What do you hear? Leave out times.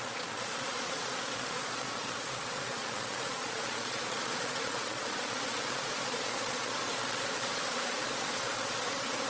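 A large colony of honeybees buzzing, a steady dense hum.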